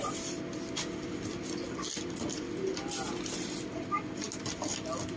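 Scattered light taps, crackles and rustles of a toddler's bare feet and hands on cardboard boxes and plastic-wrapped parcels, the sharpest about two seconds in, over a steady low hum.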